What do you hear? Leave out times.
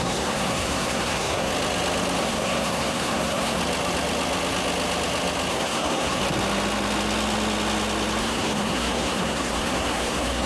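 International R-185 fire truck's carbureted engine running steadily on its first run after sitting about six years, its speed drifting up and down, which the owner puts down to his makeshift fuel system.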